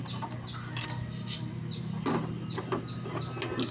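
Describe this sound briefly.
Large thin plastic water bottle being handled, knocked down and turned, with crackles of the plastic and the scrape of a thin wire threaded through it. A handful of sharp knocks stand out.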